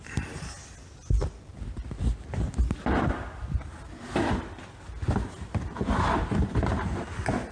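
Irregular knocks, thumps and rustling as the trunk floor carpet is handled and laid back into a car's trunk, mixed with camera handling noise. There is one sharp knock about a second in.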